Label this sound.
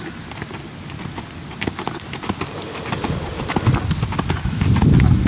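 horse hooves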